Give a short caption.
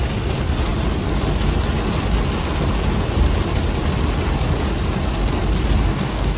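Heavy rain beating on a moving car and its tyres hissing on the soaked motorway, heard from inside the cabin as a steady rushing noise over a deep road rumble.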